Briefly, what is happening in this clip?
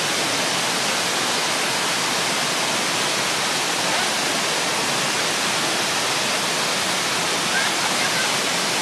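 Cusarare Falls: a tall waterfall pouring onto rocks and into the pool below, making a steady, unbroken rush of water.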